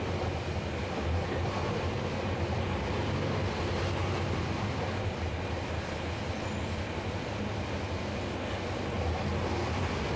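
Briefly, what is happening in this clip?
Cabin sound of a 2011 NABI 40-SFW transit bus under way: its Cummins ISL9 inline-six diesel and ZF Ecolife automatic transmission running, with a steady low rumble of engine and road noise.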